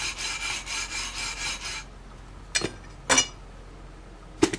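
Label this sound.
fret leveling beam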